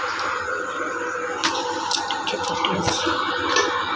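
Induction cooktop running with a steady electrical hum under a saucepan of tea water, with a few sharp clicks scattered through it.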